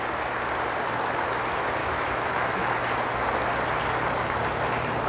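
A congregation applauding: dense, even clapping held at a steady level throughout, with a faint low hum underneath.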